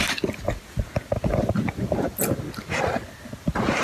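A dog chewing on something, giving irregular quiet crunches and clicks.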